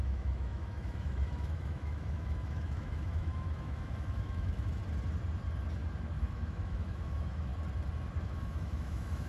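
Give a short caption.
CC 206 (GE C20EMP) diesel-electric locomotive hauling a train of empty coal wagons, approaching: a deep, steady engine rumble that grows gradually louder as it nears.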